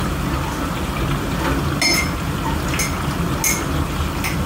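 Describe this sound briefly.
About six light, sharp clicks and clinks at uneven intervals.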